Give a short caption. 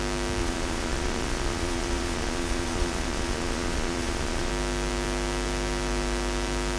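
Steady electrical mains hum from the microphone and amplifier chain of a sound system, a constant buzz made of many stacked tones, with no voice.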